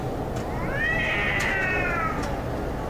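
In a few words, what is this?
cat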